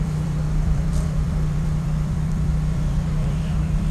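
Steady low hum with a rumble beneath it, unchanging throughout.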